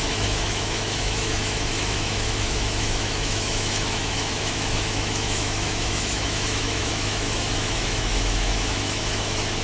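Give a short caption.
A steady low machine hum, with scattered faint, sharp snips of hair-cutting scissors closing on wet hair.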